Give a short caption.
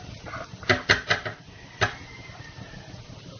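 Chopped garlic sizzling in oil in a nonstick frying pan while a spatula stirs it.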